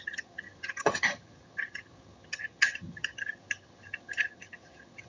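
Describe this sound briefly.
Scattered small clicks, taps and light scrapes of a plastic toy truck and its small screws being handled and screwed back together on a tabletop, coming in irregular bunches with short gaps between.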